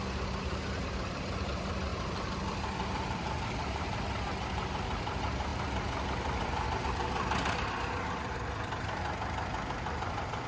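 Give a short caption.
Several tractor engines running as tractors drive past one after another, a steady low engine drone.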